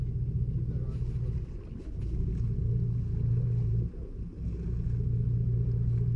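Steady low rumble of a fishing boat's engine, mixed with wind on the microphone, dipping briefly twice.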